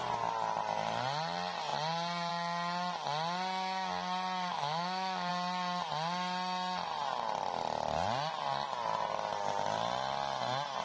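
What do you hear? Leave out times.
Stihl MS 381 two-stroke chainsaw cutting through a large teak log, its engine pitch climbing to full revs and sagging again over and over.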